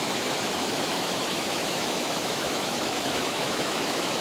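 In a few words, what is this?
waterfall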